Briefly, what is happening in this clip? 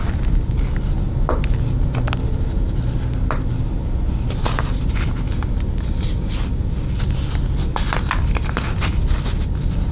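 Gym chalk chunks crushed and crumbled between the fingers: soft powdery crunching and rustling, with scattered crackles and a couple of sharper snaps as chunks break apart.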